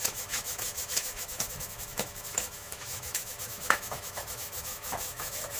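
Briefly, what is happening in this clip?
Hand-sanding plywood with sandpaper: a long run of quick, scratchy back-and-forth strokes, with a few sharper taps.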